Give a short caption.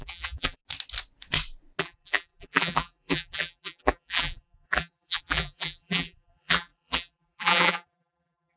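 LEGO Technic plastic parts being snapped and clicked together.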